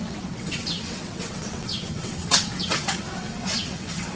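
Birds chirping: short, high, downward-sliding chirps scattered through, the sharpest a little past halfway, over a faint steady low hum.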